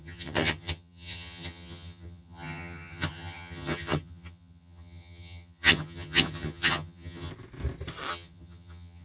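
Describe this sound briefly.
Keys jangle and click at the ignition.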